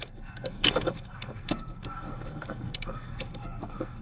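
A box-end wrench tightening the clamp bolt on a new battery terminal end, giving a run of short, irregular metallic clicks, a few a second.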